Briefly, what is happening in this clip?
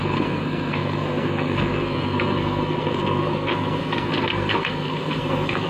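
JCB 3DX backhoe loader's diesel engine running steadily as the backhoe digs at a rubber tree's roots and pushes on its trunk.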